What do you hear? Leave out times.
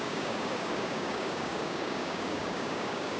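Yosemite Falls in heavy spring flood: a steady rush of falling water and churning whitewater at the fall's base.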